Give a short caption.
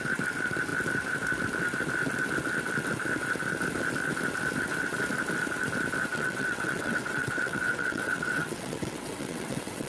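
Steady heavy rain.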